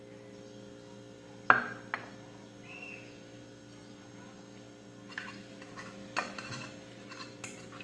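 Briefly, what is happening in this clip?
Kitchen utensils clinking and knocking.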